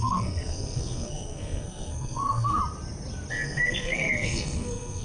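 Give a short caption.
Several birds chirping in short, scattered calls over a steady high-pitched hiss.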